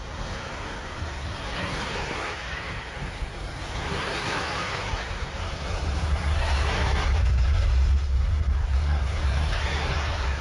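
Lake Michigan waves breaking on the shore, a hiss that swells and fades about every two and a half seconds. Strong wind buffets the microphone underneath as a low rumble, loudest around the middle.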